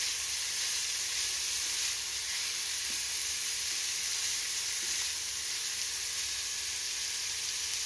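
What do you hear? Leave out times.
Sliced bitter gourd, tomato and onion stir-frying in oil in a pan: a steady sizzling hiss.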